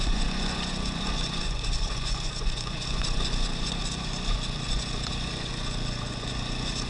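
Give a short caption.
Engine of an all-wheel-drive 2x2 off-road motorcycle running steadily while riding.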